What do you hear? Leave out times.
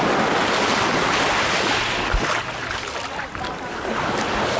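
Small Mediterranean waves washing up and drawing back over a pebble shoreline.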